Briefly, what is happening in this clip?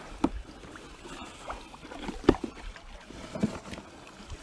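Shallow water sloshing and lapping around people wading a bait drag net, with scattered small knocks and a couple of low thumps.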